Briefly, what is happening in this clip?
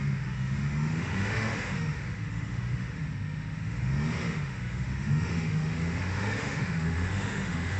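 Engine of a lifted off-road 4x4, a V6 Suzuki Vitara on big mud tyres, revving up and down under load as it churns slowly through deep mud.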